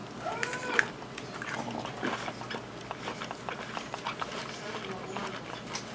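A person chewing a mouthful of food, with soft wet mouth clicks throughout. About half a second in, a brief pitched sound rises and falls.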